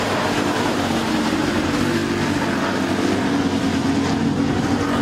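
Several dirt-track street stock race cars running at racing speed, their engines a steady, even drone of overlapping engine notes.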